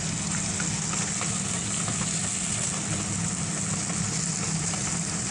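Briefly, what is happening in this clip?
Sliced onions and crushed garlic sizzling in hot mustard oil in a non-stick kadai, with a steady hiss and the spatula scraping and tapping the pan now and then. A steady low hum runs underneath.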